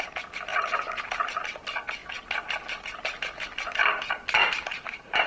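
Coil whisk beating eggs until frothy in a white ceramic dish: a fast, even run of wire taps against the dish, with a few louder knocks near the end.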